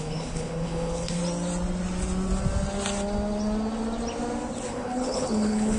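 A faint buzzing drone, slowly rising in pitch and stepping up once near the end, with one sharp click about a second in.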